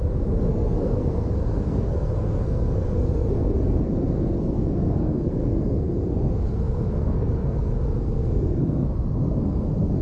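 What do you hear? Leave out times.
Loud, steady rush of airflow buffeting the microphone of a hang glider in flight, swelling and easing a little now and then.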